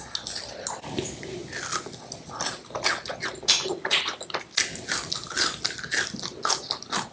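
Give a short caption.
A person biting and chewing imarti, a fried, syrup-soaked Indian sweet, with many short irregular clicks and crackles of the mouth and food.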